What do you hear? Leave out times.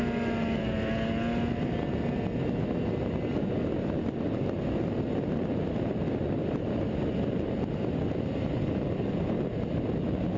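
Snowmobile engine running under way, loud and steady over a dense noisy rumble.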